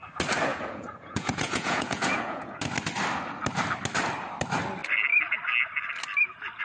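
A rapid volley of shotgun shots from several hunters firing at a flock of ducks, many shots in quick succession for about five seconds. Then it changes abruptly to ducks quacking.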